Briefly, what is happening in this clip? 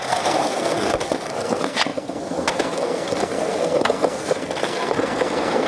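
Skateboard wheels rolling hard over rough pavement close to the microphone.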